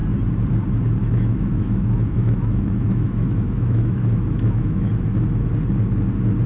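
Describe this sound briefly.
Steady, loud low rumble inside the cabin of a Boeing 737-500 on landing approach: the CFM56 turbofan engines and the airflow over the extended wing flaps, heard from a window seat over the wing, with a low hum running through it.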